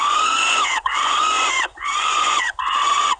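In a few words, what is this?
falcon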